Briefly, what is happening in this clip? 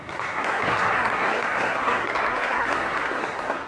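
Audience applauding.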